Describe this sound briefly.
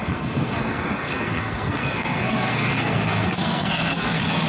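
A school bus engine approaching.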